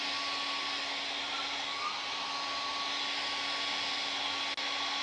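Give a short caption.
Handheld hair dryer blowing steadily, a rush of air with a constant motor whine, swelling slightly as it is moved around the head.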